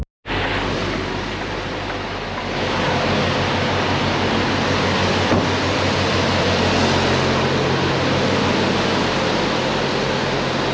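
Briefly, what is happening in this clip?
A semi-truck's diesel engine running, a low steady hum with faint regular ticking, as heard inside the cab.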